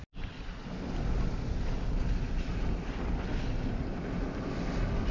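Wind rushing over the microphone with a low rumble from a vehicle driving at speed, steady after a brief cut-out near the start.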